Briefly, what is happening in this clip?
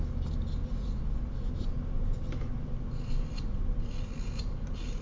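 Whittling knife slicing thin shavings off a basswood block: a run of short scraping cuts at an irregular pace, over a low steady hum.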